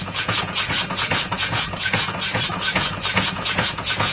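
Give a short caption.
Manchester Rapidor vintage power hacksaw cutting steel bar, its blade rasping back and forth in a steady, even rhythm over a low hum.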